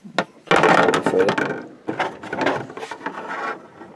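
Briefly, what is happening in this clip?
Plastic model-kit sprues being handled.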